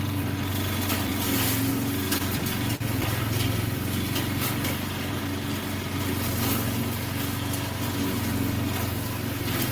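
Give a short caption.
Gas lawn mower engine running steadily at a distance, its hum slowly rising and falling as it moves across the yard.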